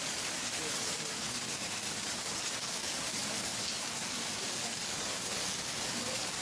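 Heavy rain falling steadily on a wet flagstone patio, with water pouring off thatched roof eaves.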